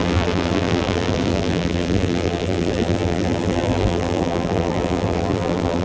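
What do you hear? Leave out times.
Ocean surf breaking and washing up a beach.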